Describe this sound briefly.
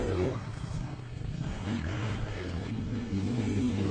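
Sherco 450 SEF-R dirt bike's single-cylinder four-stroke engine revving as it is ridden through the woods.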